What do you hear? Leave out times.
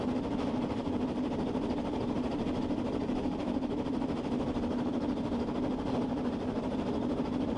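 Narrow-gauge steam train hauled by locomotive 99 4011-5, heard from aboard while running: a steady, unbroken noise of wheels clattering on the rails and the engine working.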